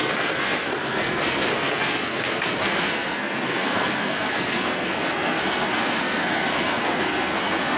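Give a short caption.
R62A subway train on the 1 line: a two-note falling door chime.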